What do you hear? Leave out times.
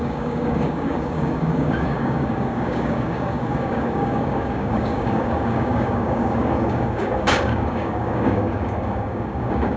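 JR 209 series electric train heard from inside the car while running: steady wheel and track rumble with scattered rail-joint clicks.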